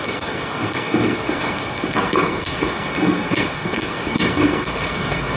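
Scissors snipping small pieces of foam scouring pad, heard as faint, scattered clicks of the blades, then a louder knock near the end as the scissors are put down on the wooden board.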